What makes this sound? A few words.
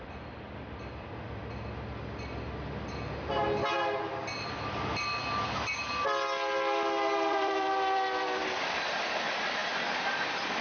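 freight train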